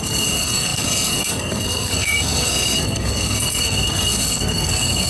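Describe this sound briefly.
Hand-cranked forge blower whining steadily as it drives air down a pipe into a charcoal fire.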